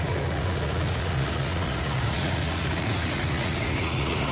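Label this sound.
freight train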